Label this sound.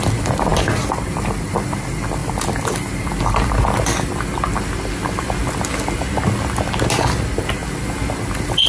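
simmering pot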